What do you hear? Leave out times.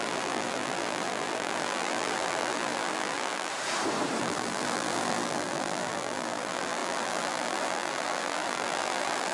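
Rough storm surf breaking and washing up a sandy beach, a steady loud roar of waves.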